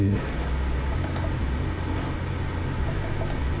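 A few faint computer mouse clicks: two close together about a second in, and one more near the end, over a steady low hum.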